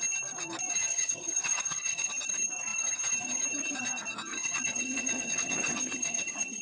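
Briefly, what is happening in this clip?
Brass puja hand bell (ghanti) rung rapidly and continuously during a Hindu aarti, with a steady high ringing, and hands clapping along.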